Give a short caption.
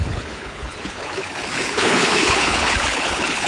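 Shallow seawater in a tide pool sloshing and trickling.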